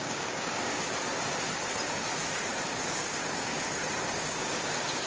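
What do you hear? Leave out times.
Covered goods wagons of a long freight train rolling past at speed, close by: a loud, steady noise of steel wheels running on the rails.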